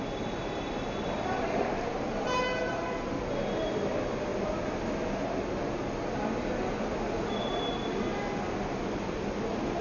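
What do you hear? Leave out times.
Loud, steady outdoor bustle of traffic and crowd voices.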